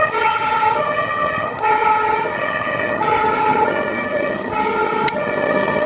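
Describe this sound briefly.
Two-tone German emergency siren (Martinshorn) on a fire-service equipment truck, alternating high and low notes steadily.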